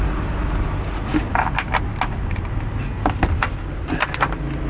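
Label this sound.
bracket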